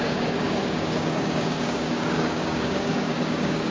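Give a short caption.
CNC router spindle running steadily and cutting into a wooden panel, a constant machine hum with a whine.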